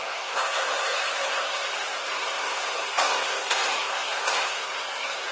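CNC end mill cutting a pattern into a large metal roller: a steady high cutting hiss over a low machine hum, with short louder surges of cutting noise about half a second in and again around three, three and a half and four and a half seconds in.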